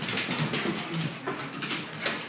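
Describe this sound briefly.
A Border terrier and another dog at rough play, playing keep-away, with dog noises and many irregular short sharp knocks and scuffles.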